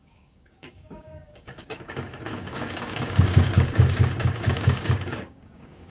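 Domestic sewing machine stitching through layered fabric: a few clicks, then it runs up to speed with a fast, even needle rhythm for about three seconds and stops suddenly near the end.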